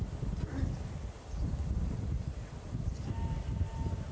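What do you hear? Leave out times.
Wind buffeting the microphone in uneven gusts, a low rumble that swells and drops.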